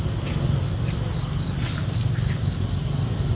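An insect chirping in a steady high-pitched pulse, about five chirps a second, starting about half a second in, over a low steady rumble of background noise. A short pitched sound comes right at the end.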